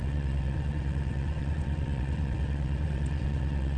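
Diesel engine idling steadily, a constant low rumble with a fast, even pulse, heard inside a semi truck's cab.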